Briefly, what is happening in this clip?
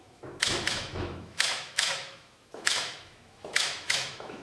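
Portable manual typewriter being typed on: sharp key strikes in quick runs, with short pauses between the runs.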